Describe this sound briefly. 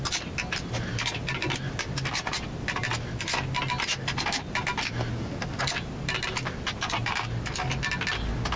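Socket ratchet clicking in quick, even runs as intake manifold and throttle body bolts are run down and tightened, mixed with knocks and clatter of the metal tools.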